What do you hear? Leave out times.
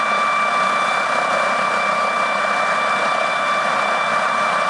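MD 902 Explorer helicopter's twin turboshaft engines running with the aircraft sat on the ground: a steady high whine of several even tones over a constant rushing noise.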